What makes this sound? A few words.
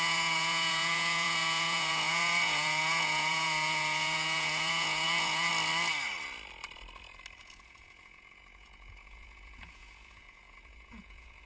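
chainsaw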